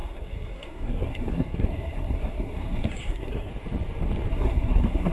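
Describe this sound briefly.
Wind buffeting the microphone of a bicycle-mounted camera on a road bike speeding up to about 28 mph.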